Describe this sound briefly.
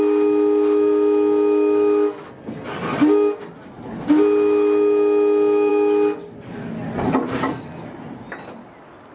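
Diesel locomotive air horn, a two-note chord heard loud from the cab, sounding the long, long, short, long grade-crossing signal.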